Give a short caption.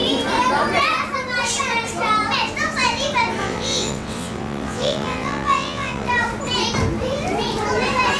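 Many children's voices chattering and calling over one another throughout, with a steady low hum underneath.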